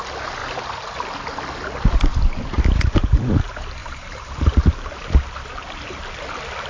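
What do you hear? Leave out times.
Shallow river water running steadily.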